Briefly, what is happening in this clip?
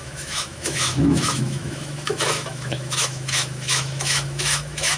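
Wooden spoon stirring and scraping semolina around a nonstick pan as it toasts for halva.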